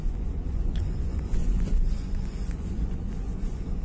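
Steady low rumble of a car being driven, heard from inside the cabin: engine and road noise, with a faint click about a second in.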